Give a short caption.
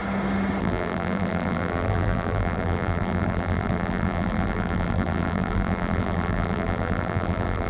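The MAN TGS 33.440 truck's straight-six diesel running steadily, driving the hydraulic pump for its Palfinger PK 18002-EH knuckle-boom crane as the boom is worked by radio remote.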